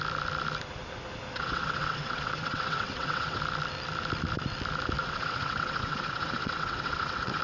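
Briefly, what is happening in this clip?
Big Thunder 2-inch colour smoke ball hissing as it pours out smoke.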